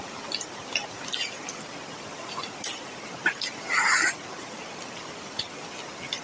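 Mostly quiet, with faint mouth clicks from eating, a sharper click about two and a half seconds in, and a short sip of milky tea from a glass about three and a half seconds in.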